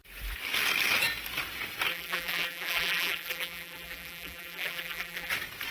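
Crinkling and crackling of a Maggi instant noodle packet being handled as the dry noodle cakes go in, in a dense run of bursts for about two and a half seconds, then a few fainter crinkles.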